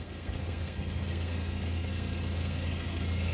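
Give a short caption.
Compressed-air fireless locomotive on 7¼-inch gauge track running toward the listener, its air exhaust growing louder as it nears over a steady low hum.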